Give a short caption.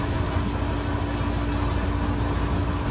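Steady background hum and hiss with a constant low tone, typical of a running fan or air conditioner.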